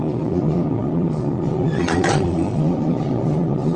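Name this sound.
pot lid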